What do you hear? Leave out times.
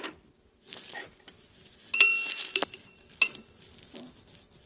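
Pencil strokes scratching on sketchbook paper in short, irregular bursts as a drawing is coloured in. A few sharp clinks that ring briefly, like a hard object knocking on the desk, are the loudest sounds.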